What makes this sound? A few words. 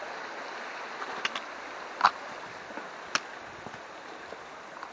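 stream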